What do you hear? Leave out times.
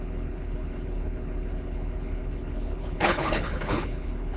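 A heavy engine idling steadily, with a few sharp metal clanks of load chains being thrown over bundled crushed cars.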